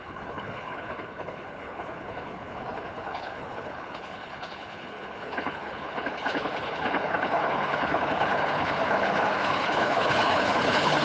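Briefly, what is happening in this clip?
A JR Central KiHa 75 diesel railcar train passes close by.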